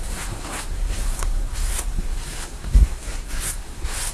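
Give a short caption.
Soft, irregular rustling and light scraping of paper as dried flower petals, stuck where they dried onto an eco-printed sheet, are picked and peeled off by hand.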